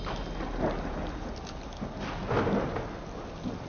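Deep, steady rumbling drone with two swelling surges of noise, a smaller one about a second in and a louder one about halfway through: thunder-like sound-design ambience.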